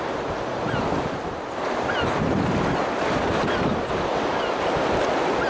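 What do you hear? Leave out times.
Choppy sea washing around a small open boat, with wind buffeting the microphone.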